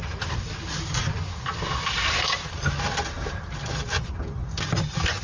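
Stiff cardboard template being handled and pressed against a fiberglass hull, with short scrapes, rustles and taps, over a steady low rumble.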